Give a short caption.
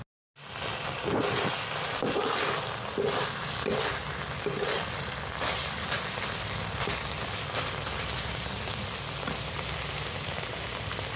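Snail curry frying in a wok, with a metal spatula stirring it and knocking and scraping against the pan in sharp, irregular clacks.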